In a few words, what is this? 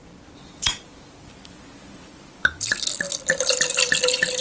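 wine pouring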